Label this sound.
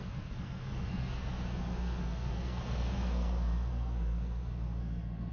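car engine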